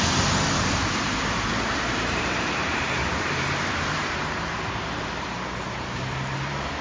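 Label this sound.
car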